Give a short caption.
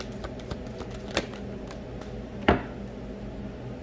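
Steady mechanical hum in a small room.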